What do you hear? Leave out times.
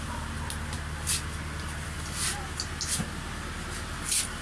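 A steady low motor-like hum.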